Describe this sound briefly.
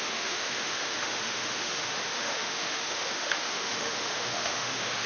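Steady, even rushing noise with a low hum beneath it and a few faint ticks.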